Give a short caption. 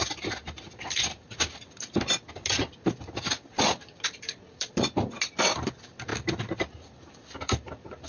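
Metal fluorescent-lamp ballasts being worked apart with pliers and other hand tools.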